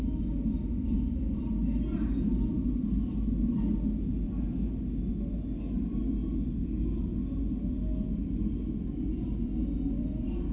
El Raval, Barcelona, Spain - atelier resonance
moving around room with telinga stereo mic. Bass resonances of the ambient noise around.
This is a sound from the Raw Materials performance and video: part of
España, European Union